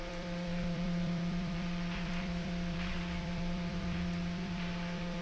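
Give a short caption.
A low, steady droning hum on one held pitch.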